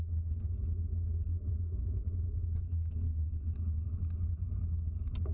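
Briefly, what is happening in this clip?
A moving two-wheeler with a camera mounted on it.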